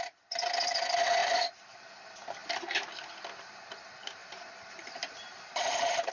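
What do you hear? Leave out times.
Hand saws cutting through a maple plank.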